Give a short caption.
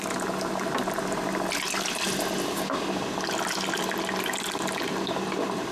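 Warm water poured from a measuring cup into a rice cooker pot of cooked tomatoes, peppers and onions, cup after cup, with a few sharp clicks of the cup against the pot.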